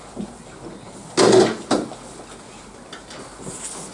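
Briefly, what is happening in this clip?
Furniture noises as a chair is moved and sat in at a classroom table.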